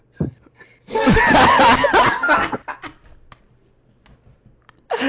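An uncontrollable fit of laughter: a loud, high-pitched burst starting about half a second in and lasting about two seconds, then dying away, with laughter breaking out again near the end.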